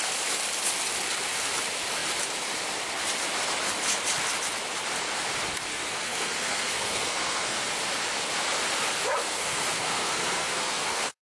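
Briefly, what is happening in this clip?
Sea surf washing steadily onto the beach, with a dog barking a few short times.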